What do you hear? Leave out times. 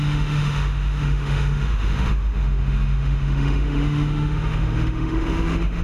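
Mazda Miata race car's four-cylinder engine at race pace, heard from the cockpit with road and wind noise.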